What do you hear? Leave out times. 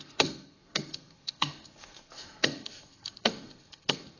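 Pen stylus tapping and clicking on a tablet surface while handwriting, as the letters are written.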